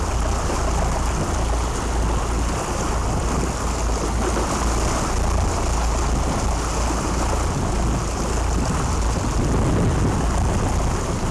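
Fishing boat under way: its engine running with the wake churning behind, and wind buffeting the microphone, giving a loud, steady rumble and rush.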